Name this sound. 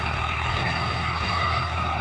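tractor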